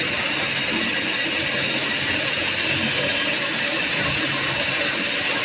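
Bench drill running steadily with an even hissing whir, its chuck spinning a pencil that bores into a bar of washing soap.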